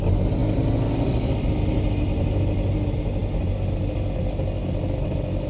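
2015 Yamaha WaveRunner VXR's four-stroke engine idling steadily, being run to warm its oil for an oil change.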